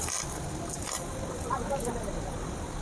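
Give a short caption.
A metal spoon clinking and scraping against a small iron karahi as pancake batter is spooned in. There are a few sharp clinks.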